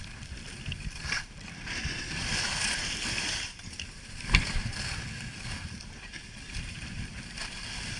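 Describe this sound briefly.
Skis sliding and carving on groomed snow: a steady scraping hiss that swells and fades with the turns, with a few sharp knocks.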